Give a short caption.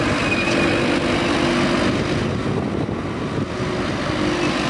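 Skid steer loader's engine and hydrostatic drive running steadily while the machine drives, turns and works its bucket.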